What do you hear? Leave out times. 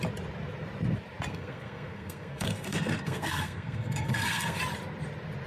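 A bicycle wheel being handled on a plastic bucket: a few sharp knocks and scrapes.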